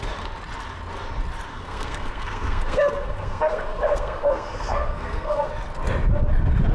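A dog barking, a string of short barks about two a second from around two and a half seconds in, followed by low wind rumble on the microphone that grows louder near the end.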